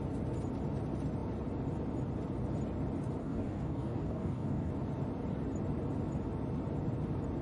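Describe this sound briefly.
Airliner cabin noise in flight: a steady low drone that holds an even level throughout.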